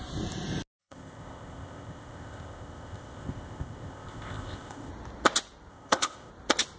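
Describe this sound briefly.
Pneumatic roofing nailer firing nails through asphalt shingles.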